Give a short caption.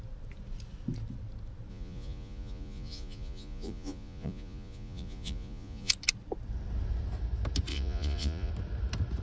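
Scattered small metallic clicks and clinks of wiring and splicing connectors being handled and snapped onto wires.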